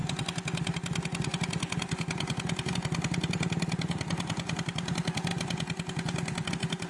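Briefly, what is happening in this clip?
Two-wheel hand tractor's single-cylinder engine running steadily at an even speed while it works a flooded paddy.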